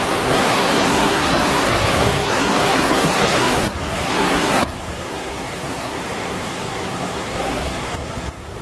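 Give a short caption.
Steady rush of a tall waterfall heard close to its base, with water pouring onto rock.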